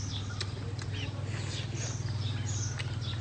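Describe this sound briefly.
Noodles being eaten with chopsticks: wet mouth sounds of chewing and smacking, and scattered sharp clicks of chopsticks against a metal wok and bowl, over a steady low hum.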